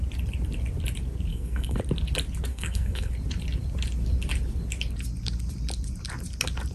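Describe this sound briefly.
Cats eating soft mango pieces: faint, irregular wet chewing and licking clicks.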